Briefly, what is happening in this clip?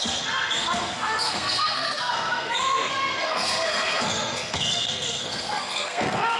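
Indoor basketball game: a basketball bouncing on the hardwood court amid shouting voices of players and benches, echoing in a large gym.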